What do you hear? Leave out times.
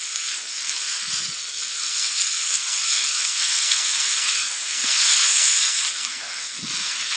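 Water spraying from a hand-held garden hose onto a mulched flower bed.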